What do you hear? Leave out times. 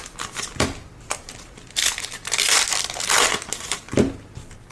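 Foil trading-card packs being torn open and crinkled by gloved hands.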